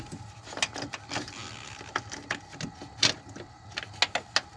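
Irregular clicks and small knocks of hard plastic as hands handle the front turn-signal bulb socket and rub against the headlight housing and surrounding trim, over a faint steady hum.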